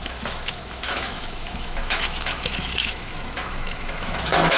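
A large ring of keys jangling and clicking as keys are tried one after another in a gate lock. About four and a half seconds in, a louder rushing noise with a steady hum comes in over it.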